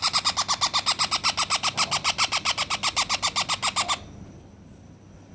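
A 20-day-old parrot chick giving a fast, even run of begging calls, about ten a second, for about four seconds before stopping.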